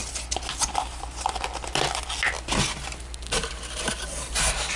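Crumpled brown kraft packing paper being handled and pulled out of a styrofoam shipping box, crinkling and rustling with a run of sharp crackles.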